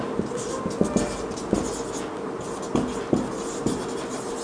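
Marker writing on a whiteboard: a string of short, faint strokes and taps at irregular intervals as letters are drawn. A faint steady hum runs underneath.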